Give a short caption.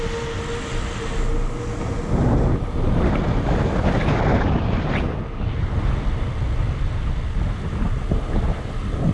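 Wind buffeting a bike-mounted action camera, with tyre rolling noise, while cycling through a stone railway-style tunnel.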